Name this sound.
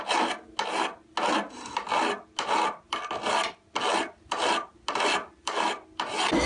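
file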